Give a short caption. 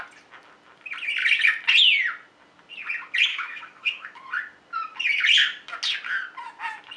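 Pet budgerigar chattering.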